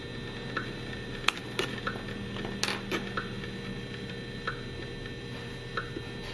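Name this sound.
RF meter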